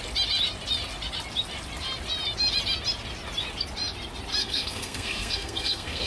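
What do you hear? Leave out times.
A flock of small aviary birds chirping and twittering without a break, many quick high calls overlapping.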